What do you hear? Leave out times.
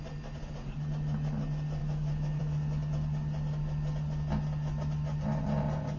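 Stepper motors of a Mostly Printed CNC sand table running, moving a magnet that drags a steel ball slowly through the sand at about 24 mm/s. They make a steady low hum with a fine fast buzz.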